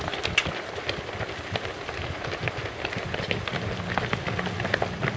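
Footsteps of a pack of runners passing close by: many quick, irregular footfalls of running shoes on pavement and asphalt.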